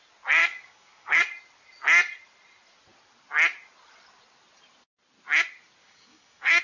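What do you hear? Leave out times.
Ducks quacking in a flock: dense, overlapping calls.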